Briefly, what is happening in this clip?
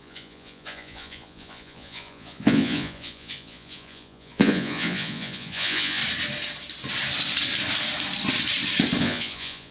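A hard plastic Buster Cube treat-dispensing toy being nosed and rolled by a dog.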